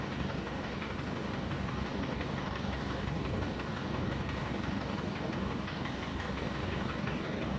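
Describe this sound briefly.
An engine idling steadily, a low hum with a fast even rattle.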